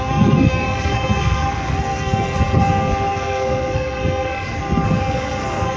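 Freight train's autorack cars rolling past: a continuous low rumble from the wheels with uneven surges, under a steady high whine that holds one pitch throughout.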